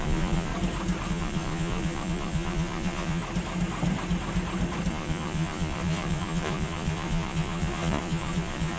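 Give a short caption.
Frick 8x10 steam engine running a sawmill, going steadily with a rapid, even beat.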